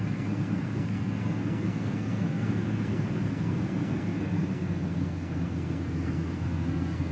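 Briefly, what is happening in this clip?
Caterpillar 120K motor grader's diesel engine running steadily as the machine blades soil.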